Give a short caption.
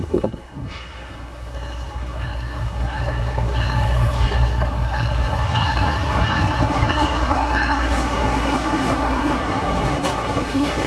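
CSX freight train passing close.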